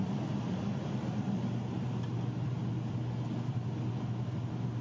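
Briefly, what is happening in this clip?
Busy commercial-kitchen noise: a loud, steady roar and low hum from the cooking and ventilation equipment, with a few light clinks of utensils and dishes.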